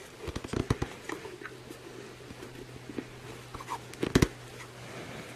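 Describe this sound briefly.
Hands handling and fitting the rubber parts of a Citroën DS rear engine mount: rubbing and rustling with several sharp knocks.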